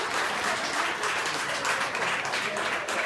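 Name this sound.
applause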